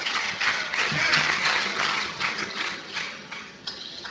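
Congregation applauding in a large hall, with a few faint voices mixed in; the clapping fades away over about three seconds.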